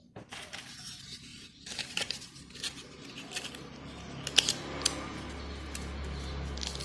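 Irregular soft crackling and rustling of hands pinching and pleating the dough of a vegetable-filled steamed bun (salapao), with a few sharper clicks about four and a half seconds in. A low steady hum comes in around the middle.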